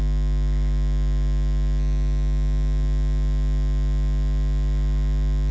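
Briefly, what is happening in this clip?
Steady electrical mains hum in the recording: a deep, loud drone with a stack of buzzy overtones above it, unchanging throughout.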